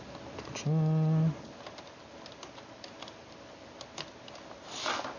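Light clicks and taps of a laptop optical drive being pushed along and seated in its bay. A person gives a short hummed 'mm' about a second in.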